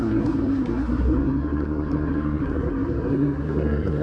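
Nissan GT-R's twin-turbo V6 exhaust running steadily at low revs as the car pulls slowly away, smoke puffing from the tailpipes.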